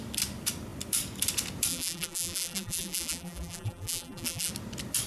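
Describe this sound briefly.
LEGO Technic 90° stepper mechanism clicking as its input axle is turned by hand: sharp plastic clicks in quick irregular runs.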